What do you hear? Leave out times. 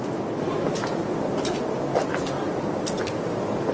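Steady, low outdoor background noise with a few faint, scattered clicks and taps.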